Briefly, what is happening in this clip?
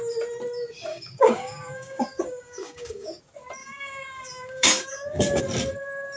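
An animal howling in a long, drawn-out cry on one steady pitch, breaking off briefly a few times.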